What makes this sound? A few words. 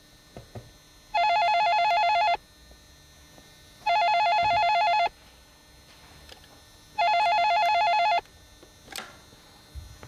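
telephone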